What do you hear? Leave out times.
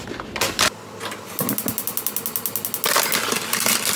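Small dried anchovies poured and spread in a dry nonstick wok: a dense, crackly rattle.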